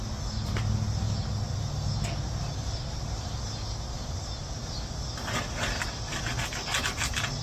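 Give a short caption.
Steady high-pitched insect trilling throughout.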